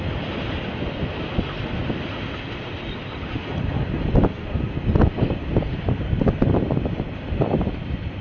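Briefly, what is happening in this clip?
KiwiRail train passing over the track.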